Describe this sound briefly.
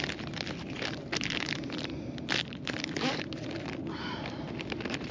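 A plastic bag and clear plastic hardware packets rustling and crinkling in irregular bursts as gloved hands sort through packs of concrete anchors.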